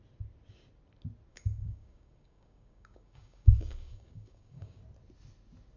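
A metal spoon clinking and scraping against a bowl in scattered light clicks, with a few dull thumps, the loudest about three and a half seconds in.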